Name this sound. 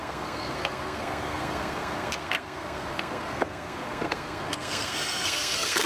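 impact driver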